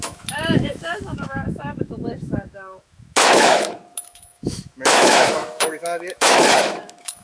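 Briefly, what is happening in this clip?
Pistol shots fired one at a time, ten in all.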